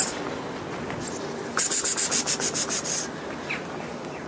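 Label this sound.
scraping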